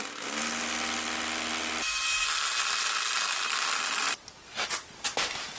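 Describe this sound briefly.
Cordless drill running on light steel C-section framing in two long runs, with clicks and knocks of metal parts being handled between them.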